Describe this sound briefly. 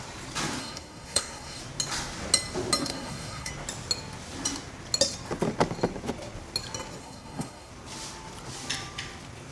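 Metal spoon clinking and scraping against a ceramic plate while fried rice is eaten: scattered sharp clinks, irregular and unhurried.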